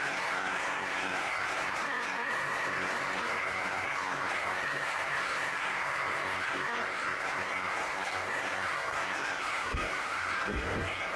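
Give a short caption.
Audience applauding steadily in a large hall.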